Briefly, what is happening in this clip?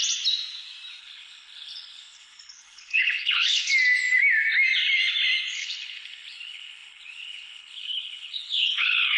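Songbird singing.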